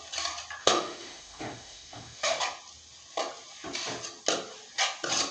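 Metal spoon scraping and knocking against an aluminium pan while sliced onions are stirred as they fry, in short strokes about once a second.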